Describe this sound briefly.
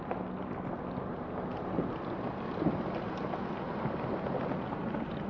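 Rough open-sea ambience from a ship's bow: a steady rush of wind and heaving waves, with many sharp ticks of water drops striking the camera and a faint low hum underneath.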